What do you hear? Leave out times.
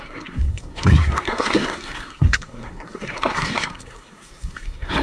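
Canoe paddling: irregular surges of water splashing from paddle strokes, with low gusts of wind buffeting the microphone.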